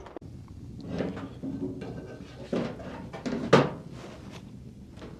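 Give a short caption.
Knocks and clunks of a tin reflector oven being handled and set before an open hearth fire.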